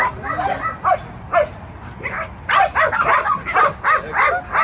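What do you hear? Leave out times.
Young Malinois-type protection dog whining and yipping in quick, high-pitched runs as it holds a down while a decoy in a bite suit moves around it.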